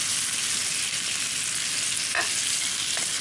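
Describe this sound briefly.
Floured calf's liver slices sizzling steadily in hot oil and butter in a skillet, a metal spatula moving them around in the pan.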